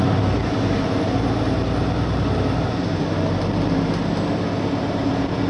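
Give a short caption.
Solaris Urbino 8.9 LE city bus heard from inside while driving.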